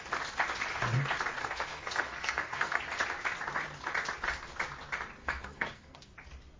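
Audience applauding: a dense patter of many hands clapping that thins out and stops about six and a half seconds in.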